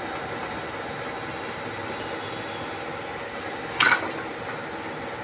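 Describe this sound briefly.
Eurocrane ECH2 electric chain hoist running under pendant control, lowering its hook on the load chain with a steady motor hum.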